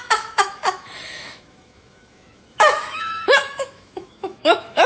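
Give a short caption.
Boston terrier barking in quick runs of short, high, yelping barks.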